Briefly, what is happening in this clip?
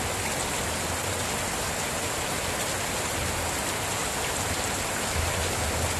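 Steady rain falling, an even unbroken hiss of many drops.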